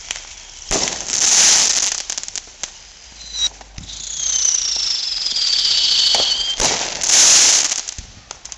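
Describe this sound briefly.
Fireworks going off.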